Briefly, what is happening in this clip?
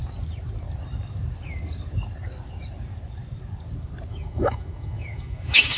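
Mostly quiet with a faint low rumble.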